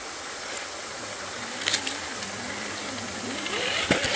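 Steady rush of a shallow stream under the whir of a small RC rock crawler's electric motor. The motor whines up in pitch near the end, and the truck clacks sharply on rock, once about two seconds in and louder just before the end.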